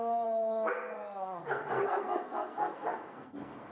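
A drawn-out yawning vocal sound, falling slowly in pitch, ends about a second in. It is followed by a run of short dog barks and yelps.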